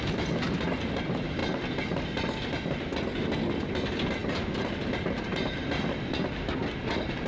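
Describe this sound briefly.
Steam-hauled goods train passing: GWR 2-8-0 No. 3803 and its loose-coupled mineral wagons, wheels clattering over the rail joints with a steady rumble.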